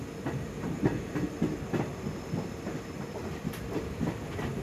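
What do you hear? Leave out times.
Passenger train running, heard from on board.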